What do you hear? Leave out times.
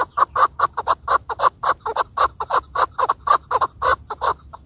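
Chukar partridge calling.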